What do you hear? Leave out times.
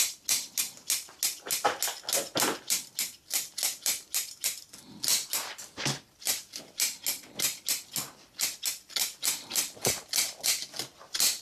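Root rake scratching and combing through the edge of a bonsai root ball.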